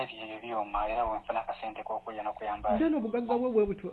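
Speech only: a person talking steadily, with no other sound standing out.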